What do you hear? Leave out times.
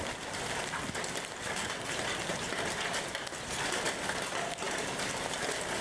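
Large hail falling with heavy rain: a dense, steady clatter of hailstones striking.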